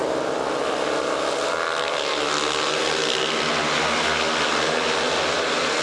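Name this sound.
speedway motorcycle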